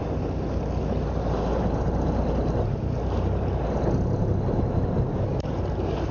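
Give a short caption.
Boat's engine running steadily at sea, with wind buffeting the microphone and waves, and a few scattered knocks.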